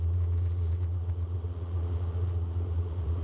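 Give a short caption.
Dash 8 Q400 turboprop's six-bladed propellers and Pratt & Whitney PW150A engines droning steadily, heard inside the cabin as a loud low hum with airflow noise over it.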